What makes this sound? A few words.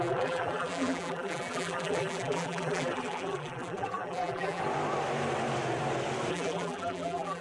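race car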